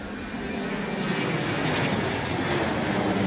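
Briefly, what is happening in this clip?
Jet engines of a Boeing 737-800 (CFM56-7B turbofans) at takeoff power as it climbs out overhead.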